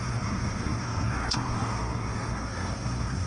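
A putter striking a golf ball once: a single short, sharp click about one and a half seconds in. Under it runs a steady low rumble of road traffic.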